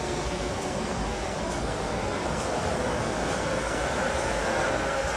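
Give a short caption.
An MTR M-Train (Metro-Cammell electric multiple unit) running through the station without stopping, heard behind platform screen doors. It makes a steady rail rumble that grows slowly louder.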